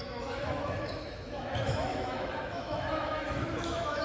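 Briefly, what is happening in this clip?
A basketball bouncing on a hardwood gym floor, mixed with players' voices, all echoing in a large gymnasium.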